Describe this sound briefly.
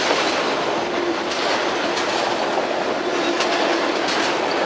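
Freight train of autorack cars rolling past across a bridge: a steady rumble with repeated clacking of wheels over rail joints.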